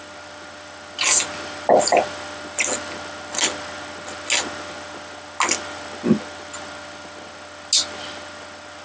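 Wine being sipped and worked around the mouth during a tasting, heard as about ten short, wet slurping and swishing sounds spread over several seconds.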